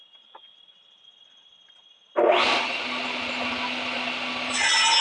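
A table saw is switched on a little over two seconds in, starting with a sudden loud burst and then running steadily. Near the end its circular blade cuts through a bark-covered log, which adds a harsher, hissing sawing noise over the motor.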